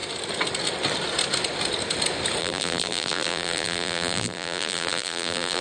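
Riding noise from a recumbent bicycle rolling along a paved trail, picked up by an earpiece microphone: a steady rustling hiss dotted with many small crackles.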